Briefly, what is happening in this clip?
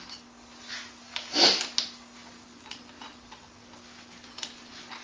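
Small parts being handled on a workbench: scattered light clicks and taps.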